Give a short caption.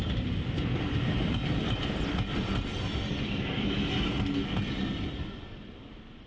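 Passenger train passing close by, its wheels clicking over the rail joints amid a loud running rumble.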